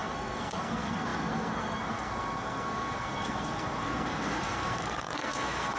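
Steady low outdoor rumble with footsteps on a leaf-strewn garden path: a sharp snap about half a second in and a few crackles near the end.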